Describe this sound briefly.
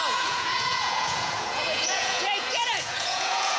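Basketball game sounds in an echoing gym: a basketball dribbled on the wooden floor amid a crowd's shouting voices, with a few brief quieter dips.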